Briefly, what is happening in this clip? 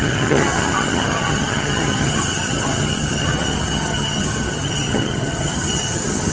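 JR East E233-8000 series electric train running past and slowing as it arrives at a platform.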